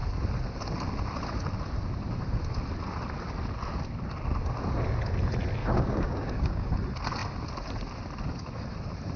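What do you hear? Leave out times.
Downhill mountain bike ridden fast down a rough dirt trail: heavy wind buffeting on the microphone over the rumble of tyres on dirt and stones, with frequent knocks and rattles from the bike over bumps.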